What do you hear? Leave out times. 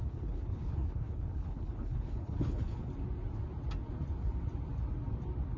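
Steady low road and engine rumble heard from inside a moving car's cabin.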